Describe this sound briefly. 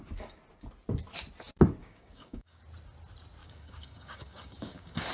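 A dog's brief noises during rough play among several sharp knocks and thumps.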